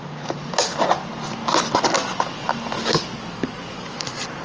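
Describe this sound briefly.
A small package being cut and torn open by hand: irregular sharp clicks, scratches and crinkling of the packaging.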